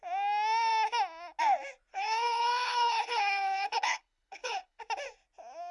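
A baby crying: high-pitched wails, the longest held for nearly two seconds mid-way, breaking into short sobs that trail off near the end.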